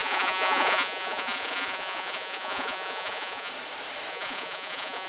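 Harris oxy-acetylene torch flame hissing steadily as it plays on a steel plate. The hiss drops a little in level after about a second and a half, then holds steady.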